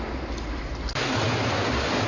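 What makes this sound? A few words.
swimming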